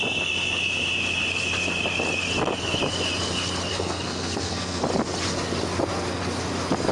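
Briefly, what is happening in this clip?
Passenger train riding at speed, heard from an open car window: a steady rumble and wind on the microphone, with scattered clicks from the wheels on the rails.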